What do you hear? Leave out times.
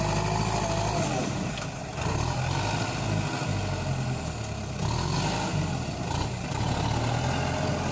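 Kubota tractor's diesel engine running under load as it pushes soil with its front blade and drags a disc plough, the engine note shifting up and down.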